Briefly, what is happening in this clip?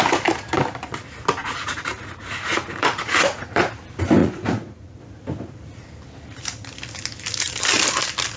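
Foil-wrapped trading-card packs rustling as they are pulled from their cardboard hobby box.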